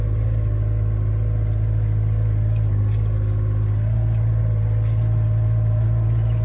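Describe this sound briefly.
Engine of a John Deere Gator utility vehicle running steadily as it drives, a loud unchanging drone with a strong low hum.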